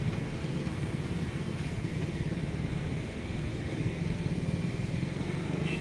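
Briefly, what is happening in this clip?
Steady rumble of city road traffic.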